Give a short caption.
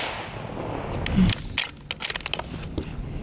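Three shots from a scoped Marlin .22 rifle firing CCI Mini-Mag .22 LR hollow points.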